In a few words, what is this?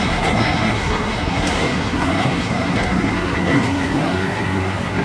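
electric locomotive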